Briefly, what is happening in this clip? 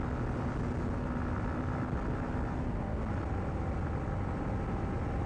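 Yamaha MT-15's single-cylinder engine running at road speed under a heavy, steady rush of wind noise.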